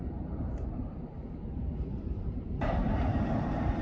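Jet airliner engines on a takeoff roll, heard from a distance as a steady low rumble. About three seconds in, it cuts abruptly to the louder, brighter noise of an Airbus A320-family jet's engines as it passes close by on final approach.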